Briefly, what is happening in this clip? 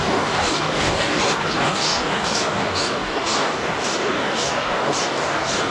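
Steady rush of river current.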